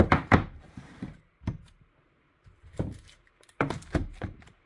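Cigar boxes being set down and shuffled on a wooden table: a quick run of knocks at the start, single knocks about a second and three seconds in, and another run of knocks near the end.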